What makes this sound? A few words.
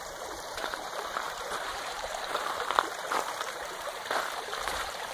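creek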